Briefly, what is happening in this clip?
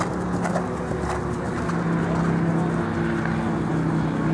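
A horse cantering on turf.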